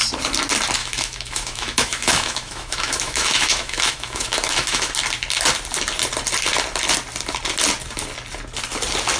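Plastic mailer bag crinkling and rustling with irregular sharp crackles as it is opened and handled by hand.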